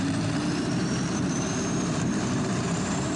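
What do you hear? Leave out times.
2010 John Deere 6430 tractor's diesel engine running at a steady idle just after starting.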